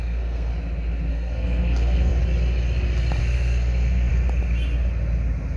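Steady low rumble of outdoor background noise, with a few faint clicks.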